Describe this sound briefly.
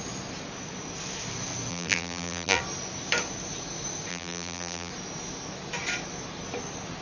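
Metal spatula clinking and scraping against a steel wok as food is stirred, in about eight sharp, irregular strikes. A steady high insect trill runs underneath.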